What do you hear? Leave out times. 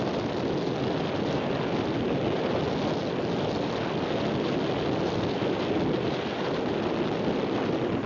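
Wind buffeting the microphone over a steady wash of surf on a shallow coral reef flat.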